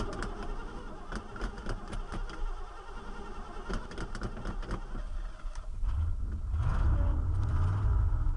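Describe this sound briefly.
1986 Ford F250's 351 Windsor V8 with a Holley four-barrel carburettor, started from a push button that stands in for a bypassed ignition control module.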